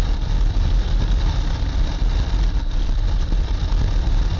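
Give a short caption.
Riding noise from a Honda CRF250L motorcycle: heavy wind rumble on the microphone, with the single-cylinder engine running underneath.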